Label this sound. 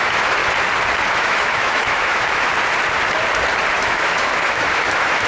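applause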